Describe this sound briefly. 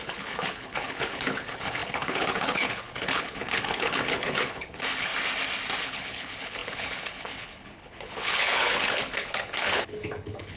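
Water running and kitchen clatter with clicks and knocks.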